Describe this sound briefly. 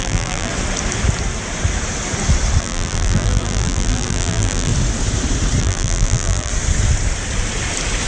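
Wind buffeting an action camera's microphone in a gusty rumble, over a steady hiss of water running across the wide, shallow stone basin of a plaza fountain.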